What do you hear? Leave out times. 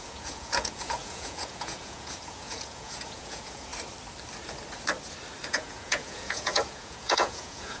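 A screwdriver turning the retaining screw of a smart lock cylinder into a door lock: scattered light metallic clicks and ticks.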